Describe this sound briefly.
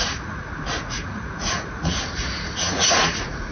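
Marker pen writing on paper.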